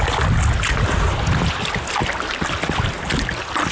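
Water sloshing and splashing irregularly around an inflatable inner-tube float as it is paddled across the sea, with wind rumbling on the microphone.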